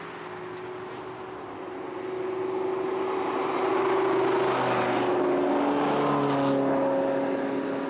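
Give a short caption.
Rally cars coming through a bend one after another, engines accelerating as each passes, with several swells in loudness.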